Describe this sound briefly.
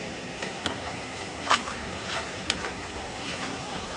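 River water rushing steadily over stones, with a few sharp clicks on top.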